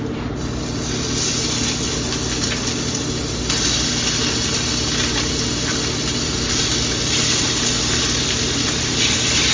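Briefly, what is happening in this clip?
Raw ground beef sizzling as it hits hot olive oil in a frying pan.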